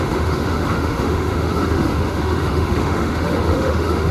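1955 John Fowler diesel shunting locomotive's engine idling, running steadily with a deep, even sound.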